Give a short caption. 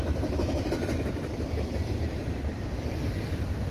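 Double-stack container well cars of a passing intermodal freight train: a steady rumble and clatter of steel wheels on the rails.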